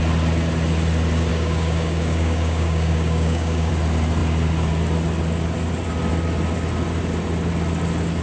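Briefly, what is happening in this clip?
Kubota combine harvester running steadily while cutting and threshing rice: a constant low diesel engine hum with the machinery noise over it.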